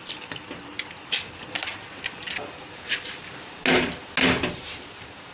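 Rice being tipped from a plastic bowl into a large aluminium pot of boiling water: light clicks and knocks of handling, then two loud, short bursts about four seconds in as the rice pours in.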